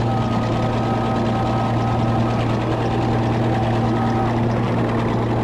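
Crawler bulldozer's diesel engine running steadily, heard close up from on the machine, with a thin whine over the engine drone that stops about two-thirds of the way through.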